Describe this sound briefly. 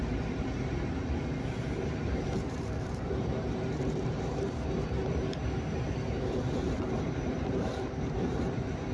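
Stainless sheet-metal panel of a commercial coffee brewer being handled and taken off.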